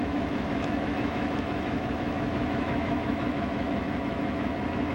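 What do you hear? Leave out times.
Passenger ship's engine droning steadily, heard from the open deck, a constant low hum that does not change.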